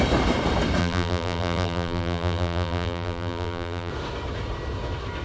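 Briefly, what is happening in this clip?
The last cars of a long freight train rolling through a grade crossing, wheels clacking on the rails.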